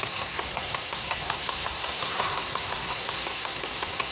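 Drops of gram-flour (besan) batter dripping through a perforated plate into hot oil as boondi. Each drop lands with a small sharp tick, several a second in an uneven patter, over a steady frying sizzle.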